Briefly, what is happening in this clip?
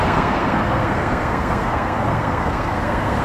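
Road traffic.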